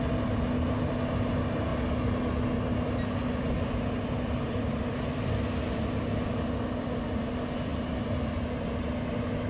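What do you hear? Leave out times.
John Deere 850K crawler dozer's diesel engine running steadily with a low rumble as it pushes sand, slowly growing fainter as the machine works away.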